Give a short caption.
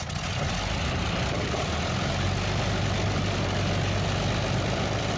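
Avro Lancaster's Rolls-Royce Merlin V12 aero engine starting.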